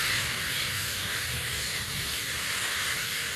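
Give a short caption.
Wind buffeting the microphone in uneven low rumbles that swell and fade, over a steady outdoor hiss.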